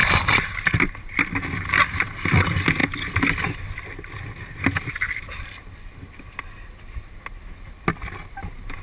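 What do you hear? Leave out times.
Rustling, rubbing and knocking from a person moving and climbing, picked up close on an action camera's microphone.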